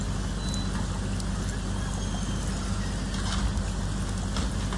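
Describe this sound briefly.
Steady rain falling on a wet road.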